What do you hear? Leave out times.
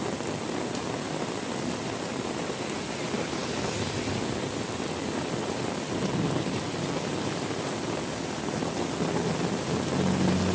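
Steady heavy rain falling on surfaces.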